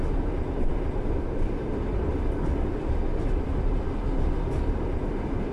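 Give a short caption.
Passenger railway carriage running along the track: a steady rumble of wheels on rails.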